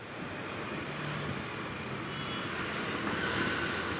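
Steady road traffic noise, an even rushing hum that grows slightly louder over the few seconds.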